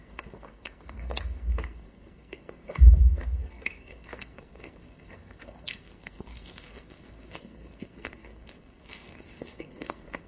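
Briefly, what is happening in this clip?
Close-miked chewing and biting of a fried chebureki pastry: crisp crust crackling and wet mouth sounds in many short clicks throughout, with several dull low thumps.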